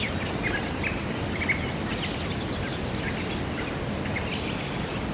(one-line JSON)
{"date": "2014-02-19 10:00:00", "description": "Lagoaça, Freixo de Espada À Cinta, Portugal Mapa Sonoro do Rio Douro. Douro River Sound Map", "latitude": "41.19", "longitude": "-6.70", "altitude": "196", "timezone": "Europe/Lisbon"}